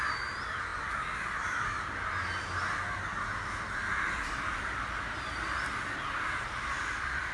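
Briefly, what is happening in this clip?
A large flock of crows cawing all at once in a dense, continuous clamour.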